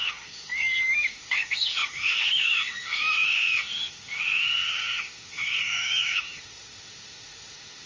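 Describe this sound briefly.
Northern goshawk nestlings begging.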